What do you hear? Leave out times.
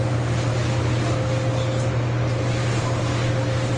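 A steady low machine hum with a faint higher tone above it, unchanging throughout.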